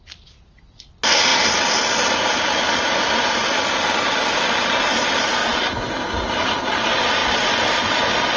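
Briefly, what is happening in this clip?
A few faint clicks in near quiet.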